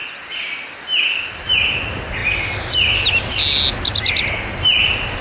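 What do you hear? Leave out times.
Birds calling in woodland.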